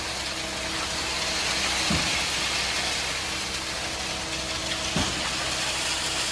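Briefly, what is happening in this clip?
Truck-mounted concrete pump and diesel engines running steadily while concrete is pumped.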